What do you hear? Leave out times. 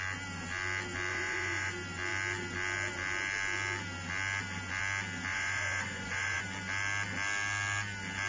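Handheld electric eraser whirring as it erases graphite pencil on paper. Its small motor hums steadily.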